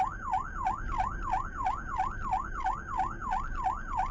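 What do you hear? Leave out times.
Ambulance siren in a fast yelp, its pitch rising and falling rapidly without a break. It is heard from inside the Suzuki APV's cabin over the van's engine and road rumble.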